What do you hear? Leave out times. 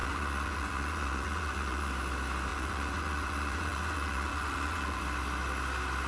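The diesel engine of a 2004 Ditch Witch JT2720 All Terrain horizontal directional drill running steadily at an unchanging speed.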